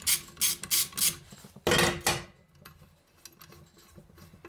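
Ratchet wrench clicking in short strokes as the primary clutch retainer bolt is backed out, with a louder metal clank about two seconds in, then fainter clicks and metal handling.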